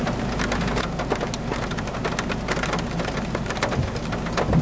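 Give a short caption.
Heavy rain falling steadily, with many sharp individual drop hits.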